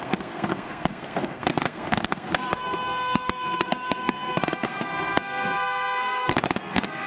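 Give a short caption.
Fireworks display.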